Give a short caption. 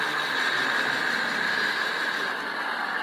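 Radio-controlled model construction vehicle running: a steady motor whine with continuous mechanical noise underneath.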